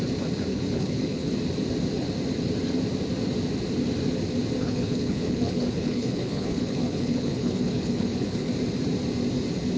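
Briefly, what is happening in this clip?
Cabin noise of an Airbus A320neo with CFM LEAP-1A turbofan engines at low taxi power, heard from inside the cabin: a steady hum with a faint high whine that doesn't change.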